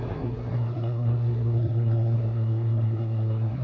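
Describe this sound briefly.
2003 Triumph Sprint ST 955i's three-cylinder engine under way, with wind noise.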